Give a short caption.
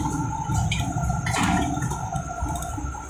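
Low rumble inside a moving airport apron bus.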